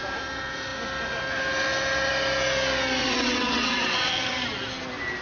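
RC helicopter flying aerobatics: its .90-size glow engine and rotor blades running at high speed. The sound swells to its loudest about two-thirds of the way through, then the pitch slides down and it fades a little.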